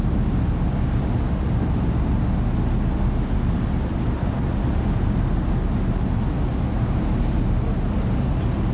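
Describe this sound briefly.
Steady rumbling noise aboard a car ferry under way: wind rushing over the microphone, mixed with the ship's running noise. No horn or other distinct event stands out.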